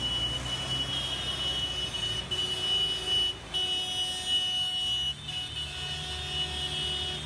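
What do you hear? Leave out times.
Diesel engines of several Massey Ferguson tractors running as they drive slowly past in a line, the engine note changing as each one goes by. A steady high-pitched tone sounds over them.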